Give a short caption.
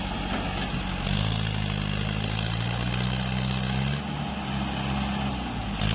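Diesel engines of a Cat 320D excavator and a Mahindra tractor running together, the engine note shifting up and down several times as the machines work.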